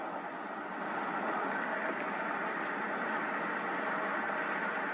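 Steady road noise of a car cruising at highway speed, heard from inside the cabin: an even rush of tyre and wind noise with the engine underneath.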